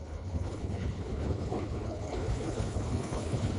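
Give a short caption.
Keisei electric commuter train pulling away along a station platform: its motor whine rises in pitch as it accelerates, under a steady rumble and clatter of wheels on the rails as the cars pass.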